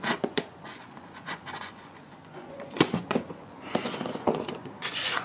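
Hobby knife cutting and scraping into a soft foam model-plane fuselage, a series of short scratchy cuts with a sharp knock about three seconds in, then foam rubbing and squeaking under the hands as the fuselage is handled.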